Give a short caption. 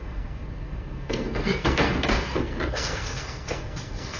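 A steady low rumble throughout.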